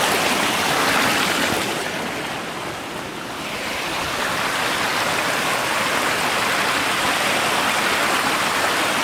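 Small mountain brook rushing and splashing over rocks in little cascades, a steady hiss of water. The rush drops for a second or two about one and a half seconds in, then comes back steady.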